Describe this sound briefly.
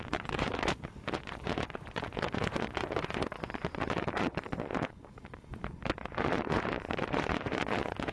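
Wind rushing and buffeting over the microphone of a camera riding on a road bike descending at speed, rising and falling in gusts.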